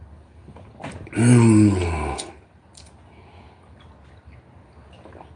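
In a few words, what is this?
throat clearing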